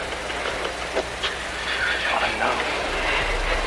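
Road noise heard from inside a moving car: a steady hiss and rumble, with a few faint clicks and brief snatches of voice.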